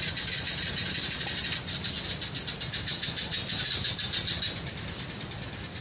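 Swamp ambience: a rapid, rhythmic pulsed call from a small swamp creature, about ten pulses a second, fading out about five seconds in, over a steady high-pitched hiss and a low rumble.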